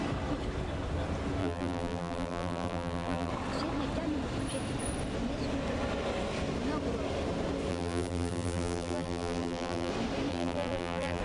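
Steady street traffic noise with a low rumble, with faint indistinct voices mixed in.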